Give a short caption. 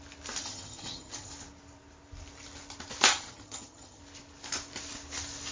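Plastic packaging of a Blu-ray case being handled and opened: irregular crinkling with sharp crackles.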